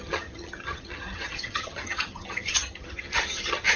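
Eating at a table: wet chewing and mouth sounds, with scattered light clicks of chopsticks and spoons on dishes and a sharper click about two and a half seconds in.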